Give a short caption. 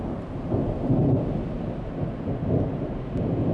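A low rolling rumble like thunder, with a light rain-like hiss.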